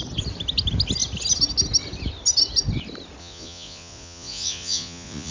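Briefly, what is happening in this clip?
European goldfinches twittering, many quick high chirps and trills repeating over and over, with a couple of dull knocks along the way.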